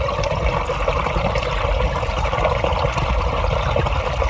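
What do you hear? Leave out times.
Water trickling and running steadily.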